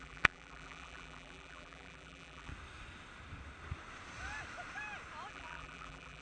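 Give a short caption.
Steady rush of fast whitewater heard from a raft on a river running high.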